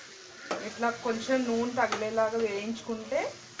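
A spatula stirring dry rice rava in a metal kadai, scraping through the grains with a couple of sharp knocks against the pan. From under a second in, a woman's voice talks over the stirring.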